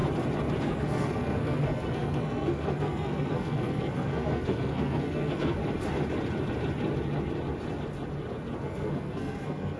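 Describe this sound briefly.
Potato washing and peeling machine running steadily: a motor hum under a continuous rattle of potatoes tumbling and knocking through the machine.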